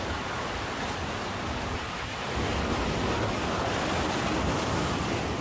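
Sea surf washing onto a beach: a steady rush of breaking waves that swells louder about halfway through as a bigger wave comes in.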